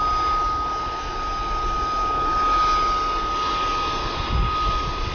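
Boeing CH-47F Chinook's gas-turbine auxiliary power unit running on the ground with the rotors stopped: a steady high whine over a broad rushing noise. It powers the hydraulics for the pre-flight flight-control check. There is a brief low rumble about four and a half seconds in.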